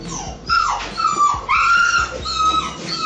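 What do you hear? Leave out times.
An angry domestic cat yowling in a run of drawn-out, wavering calls as it resists being netted out of its carrier.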